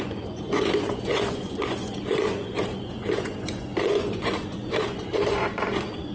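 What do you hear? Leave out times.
Close-up eating sounds: a mouthful of rice and dal chewed with crisp crunching, in two long bouts of quick chews with a pause between them.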